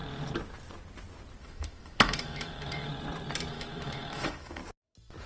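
Sailrite Deluxe Fabricator walking-foot sewing machine stitching slowly through heavy pack cloth, running steadily with a couple of sharp clicks, the loudest about two seconds in. The sound cuts off suddenly about a second before the end.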